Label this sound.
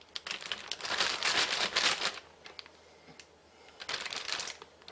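plastic bag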